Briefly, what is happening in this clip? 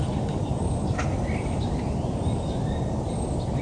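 Black birds calling.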